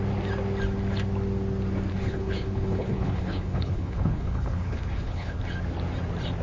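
A small boat's motor running with a steady hum; its tone shifts slightly about three and a half seconds in. Faint scattered ticks and knocks sound over it.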